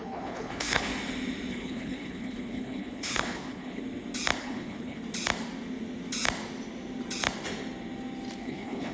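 Cold welding machine firing single pulse arcs from its tungsten electrode onto the end of a metal rod: six sharp snaps, the first about half a second in and the last five about a second apart, over a steady low hum.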